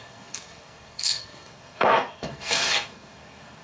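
Metal clinks and knocks as a hand brace is fitted onto a long boring bit and its chuck is worked. The loudest is a sharp clank about two seconds in, followed by a short rattle.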